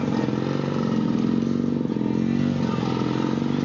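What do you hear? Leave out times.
Vintage two-stroke snowmobile engines running: a steady low drone with slight swells in pitch.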